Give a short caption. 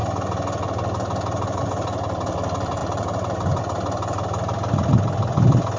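Steady tractor-engine drone running without a break.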